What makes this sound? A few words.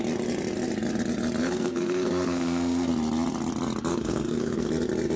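rotary engine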